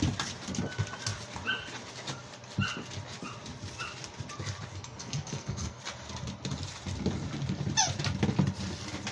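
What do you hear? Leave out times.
Seven-week-old Labrador retriever puppies play-fighting on a tiled floor: scuffling, knocks and clicks of paws and toys.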